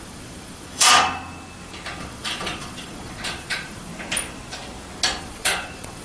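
Glass fittings on a jacketed glass reactor's lid clinking and knocking as they are handled. There is one sharp, ringing clink about a second in, then a string of lighter clicks.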